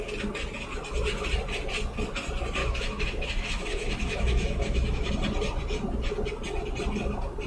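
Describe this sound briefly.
Small paintbrush scratching and dabbing thinned oil paint onto paper in many short, quick strokes, faint and irregular.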